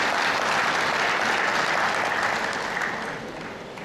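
Audience applauding, a dense patter of many hands clapping that dies away about three seconds in.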